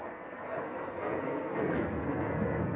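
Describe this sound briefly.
JF-17 Thunder fighter jet, with its single Klimov RD-93 turbofan, flying past overhead: a loud jet roar that swells and eases several times.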